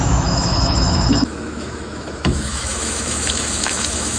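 Diced potatoes simmering in a pan on a stovetop: a quiet, steady bubbling hiss with a few soft pops. Before that, about the first second and a half, night outdoor ambience with a thin, high insect tone.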